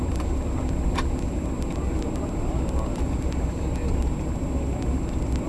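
Steady low rumble of airliner cabin noise as the plane rolls along the ground just after landing: engine and wheel noise heard through the fuselage, with a few faint clicks.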